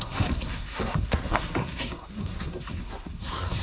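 Water lapping against a small boat's hull, with wind on the microphone and scattered light knocks and clicks.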